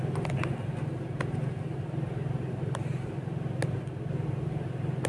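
A phone handled close to its microphone: a few scattered clicks and rubs over a steady low hum.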